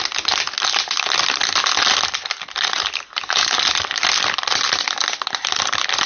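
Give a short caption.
Crinkly plastic bag of Haribo Trekdrop licorice crinkling and crackling as it is handled, torn open and the licorice strips pulled out, with short pauses between bursts of handling.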